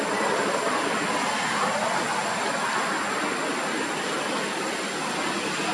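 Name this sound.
background noise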